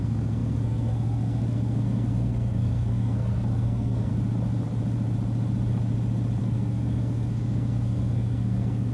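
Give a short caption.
A 1974 Chevrolet Corvette's V8 engine running steadily on the road, heard from the open cockpit with the top off.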